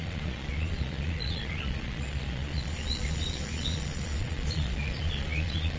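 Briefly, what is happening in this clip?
Wild birds singing outdoors.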